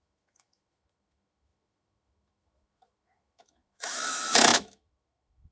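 Cordless DeWalt driver with an 8 mm socket spinning briefly to run down a bolt on the mower engine's sheet-metal shroud: one burst of about a second, about four seconds in, with a motor whine and louder at the end.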